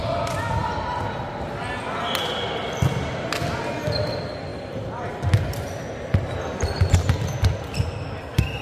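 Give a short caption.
Indoor volleyball being played on a hardwood court: the ball is struck and hits the floor with sharp smacks, and sneakers give short squeaks on the wood, with players' voices in the background.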